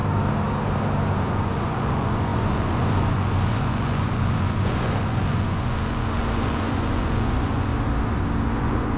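Car driving on a road: steady engine and tyre noise. The engine note shifts about five and a half seconds in.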